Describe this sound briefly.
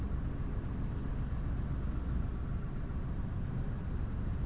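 Scania Topline lorry's HPI diesel engine running steadily under way, heard inside the cab with road noise.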